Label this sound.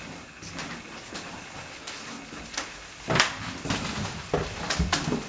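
footsteps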